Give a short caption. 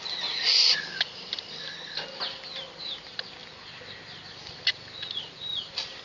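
Short, high chirping and clucking bird calls come and go in the background, with scattered small clicks.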